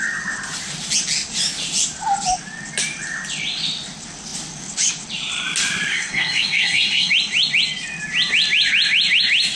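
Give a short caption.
Several forest birds calling together.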